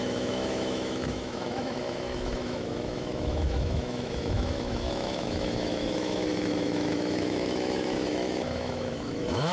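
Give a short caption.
Two-stroke Stihl chainsaw cutting mahogany, the engine's pitch wavering as it works under load.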